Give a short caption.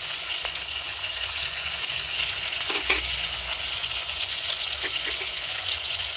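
Chopped tomatoes with onion and curry leaves frying in hot oil in a pot: a steady sizzling hiss, with a few light knocks now and then.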